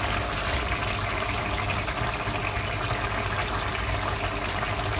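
Steady kitchen background noise: an even hiss over a low hum.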